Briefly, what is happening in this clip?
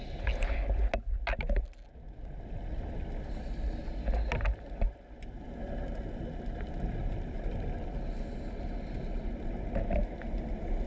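Muffled underwater rumble and water noise picked up by a submerged camera, with a few short bursts of knocking and rushing noise.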